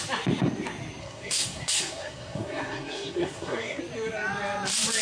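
Backyard consumer fireworks going off: a thump about half a second in and several short, sharp hissing cracks, with voices talking faintly.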